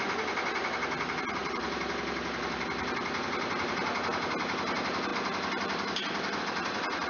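Concrete mixer's engine running with a rapid, even pulsing as it drives the hydraulic hopper up.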